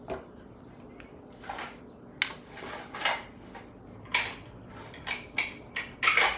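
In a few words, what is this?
makeup tools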